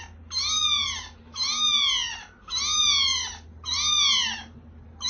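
Young ginger kitten meowing over and over, six high-pitched calls about a second apart, each rising and then falling in pitch.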